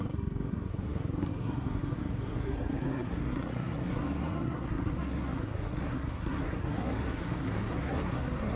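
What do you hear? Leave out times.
Dual-sport motorcycle engines running, the camera rider's Honda CRF450RL single-cylinder four-stroke loudest.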